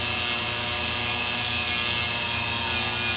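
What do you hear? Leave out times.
A small motor or power tool running with a steady buzzing hum.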